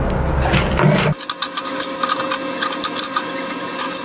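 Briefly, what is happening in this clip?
A clear plastic container knocked on a wooden workbench a few times.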